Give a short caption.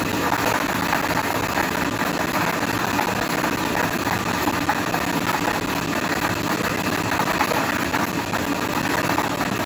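Air-blown lottery draw machine running: a steady rush of air with many small plastic balls clattering against the clear drum. It starts abruptly.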